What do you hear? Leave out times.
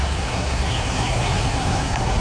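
Wren calling: a few short chirps.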